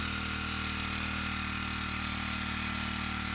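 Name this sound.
paddy weeder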